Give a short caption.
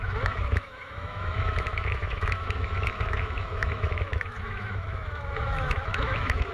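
Electric dirt bike ridden over a dirt trail: its motor whines, rising and falling in pitch as the throttle and speed change, over a steady rumble of wind buffeting the microphone and small rattles and clicks from the rough ground.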